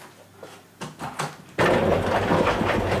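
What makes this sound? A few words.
rattle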